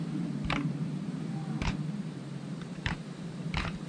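Cockroach making sharp, dry clicks, about five spaced unevenly, over a faint low hum.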